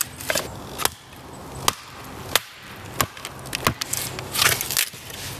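Small hatchet splitting kindling on a wooden chopping block: a run of sharp chops, about one every two-thirds of a second. A few lighter cracks come near the end.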